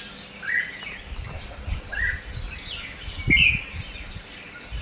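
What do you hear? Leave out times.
A bird calling repeatedly.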